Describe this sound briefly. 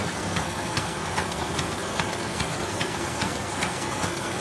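QFD-330 kraft paper bag making machine running: a loud, steady mechanical clatter of rollers and drive.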